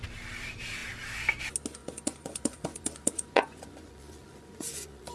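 A hand rubbing flour across a countertop, then a wooden rolling pin rolling out pizza dough on the floured counter. The rolling comes with a run of light clicks and knocks, and a sharper knock about three seconds in.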